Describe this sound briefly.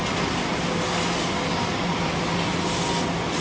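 Long Island Rail Road electric multiple-unit train pulling out along an underground platform, its wheels rumbling loudly on the rails with a few sharp clicks.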